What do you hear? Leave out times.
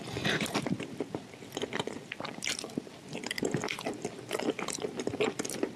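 Chewing and crunching mouthfuls of edible chalk and grey clay: many sharp, irregular crunches as the hard pieces break between the teeth, with wetter chewing in between.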